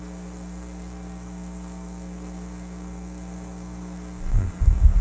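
Steady electrical mains hum. About four seconds in, a short, loud, low rumble-like thump on the microphone.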